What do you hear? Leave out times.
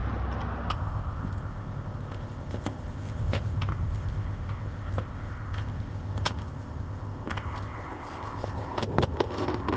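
Road traffic: a steady low rumble.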